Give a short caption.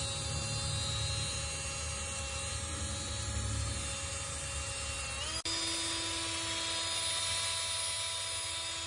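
Dry rubbing and scraping of hands and tools against the metal brake parts of a truck's wheel end.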